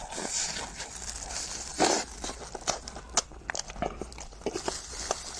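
Close-up eating sounds of biting into and chewing a crumb-coated ice cream bar: wet mouth clicks and smacks, with one louder, longer sound about one and a half seconds in.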